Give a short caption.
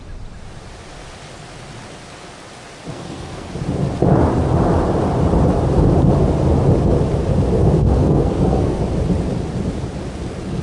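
Thunderstorm with steady heavy rain.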